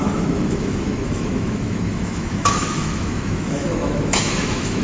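A few sharp taps and clicks over the low murmur of a large sports hall. The loudest comes about two and a half seconds in and rings briefly; two lighter ones follow near the end.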